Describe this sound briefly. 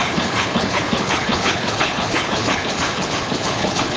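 1904 Deutz horizontal single-cylinder stationary gas engine running steadily, with a rapid, even mechanical clatter that does not change.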